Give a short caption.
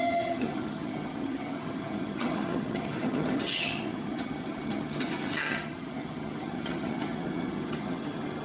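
Hanshin 7861/7961-series commuter train standing at a station platform: a steady hum from its onboard equipment, with two bursts of air hiss and a few sharp metallic clanks.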